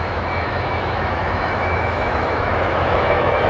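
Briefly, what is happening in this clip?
Airliner jet engine idling on the ground, a steady whine over continuous noise. It is the one engine still running after a bird strike shut the other down.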